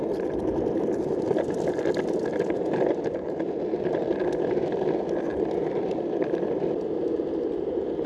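Steady rolling rumble of wheels on asphalt, mixed with wind on the microphone, while a husky pulls the rider along the road. It starts abruptly just after the start and holds even.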